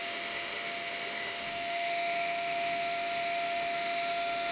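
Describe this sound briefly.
Inalsa QuickVac dry canister vacuum cleaner running, its nozzle sucking over car floor carpet: a loud, steady rush of air with a constant motor whine.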